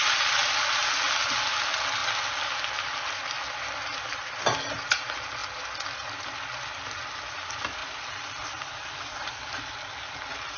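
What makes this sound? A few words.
sizzling pan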